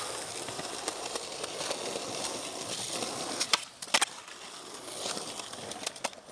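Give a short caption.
Skateboard wheels rolling on pavement, broken by a dozen or so sharp clacks of the board popping and landing.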